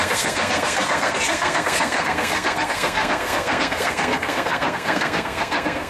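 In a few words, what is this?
steam train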